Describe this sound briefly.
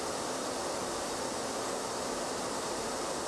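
Steady, even rushing noise with no distinct tone or rhythm.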